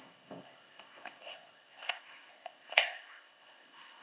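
Handling noise as a pistol is worked into a polymer duty holster: scattered soft knocks and rustles, then one sharp click about two and a half seconds in.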